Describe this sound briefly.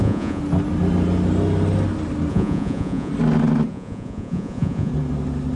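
International truck's diesel engine running under load, heard from inside the cab, its note stepping up and down as the driver shifts through the 18-speed manual gearbox.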